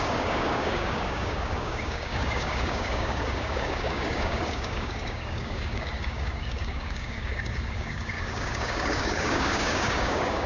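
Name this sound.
ocean waves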